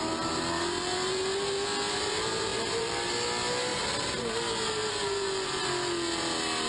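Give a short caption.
Stock car's V8 racing engine heard from inside the cockpit, running hard around a short oval.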